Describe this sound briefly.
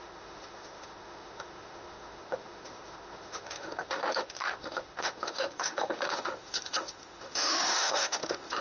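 Cordless drill driving screws into pine boards in four short bursts, with clicks and clatter of tool handling between them.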